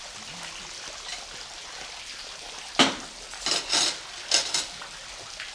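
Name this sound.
knocks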